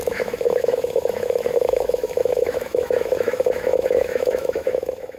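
Hot water pouring from a samovar's tap into a glass teapot: a steady, fluttering pour held at one pitch, which stops shortly before the end as the tap is closed.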